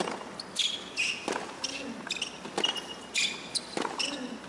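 Tennis rally on a hard court: four racket strikes on the ball, about one every second and a quarter, with sneakers squeaking on the court between shots.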